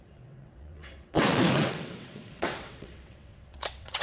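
A WW2 Mauser bolt-action rifle fires a single loud shot about one and a half seconds in, with a long ringing tail. A weaker bang follows about a second later, and near the end come sharp metallic clicks as the bolt is worked.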